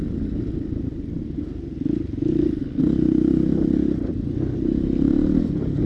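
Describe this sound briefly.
KTM dirt bike engine heard up close from on board, revving up and down continuously with the throttle while riding a twisty wooded trail. It eases off briefly now and then and picks back up sharply.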